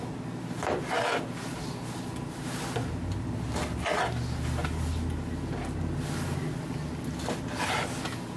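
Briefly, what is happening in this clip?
Chef's knife slicing raw chicken breast on a plastic cutting board: a handful of sharp knocks as the blade meets the board, some in quick pairs, with soft scraping between them.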